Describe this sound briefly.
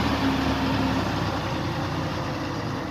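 Heavy diesel goods trucks driving past.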